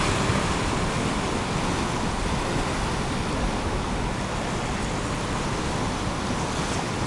East Lighthouse, Battery Parade, Whitby, UK - east pier falling tide ...
east pier falling tide ... dpa 4060s clipped to bag to zoom h5 ...
England, United Kingdom